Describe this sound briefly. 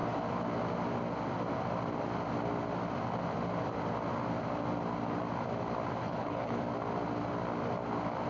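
Ilyushin Il-14's right engine, an ASh-82T twin-row radial, running steadily on a ground run-up with its propeller turning, as a test after its oil cooler was replaced.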